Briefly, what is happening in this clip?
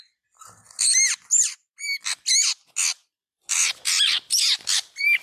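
White-rumped shama calling: a few soft whistled notes.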